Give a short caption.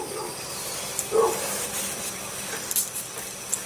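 Soft handling noise as a cotton bandage is pulled and wound tightly around a cloth-wrapped pork loin.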